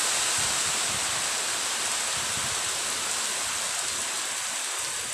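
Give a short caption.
Heavy rain pouring down and streaming off a roof's edge.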